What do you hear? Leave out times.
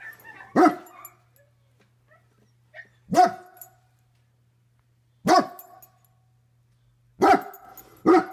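German Shepherd barking indoors.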